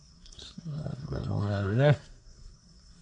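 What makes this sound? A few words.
plastic packaging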